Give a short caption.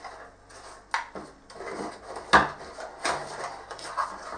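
Irregular knocks, clicks and rustling as computer parts and their packaging are handled by hand, with a few sharper knocks standing out.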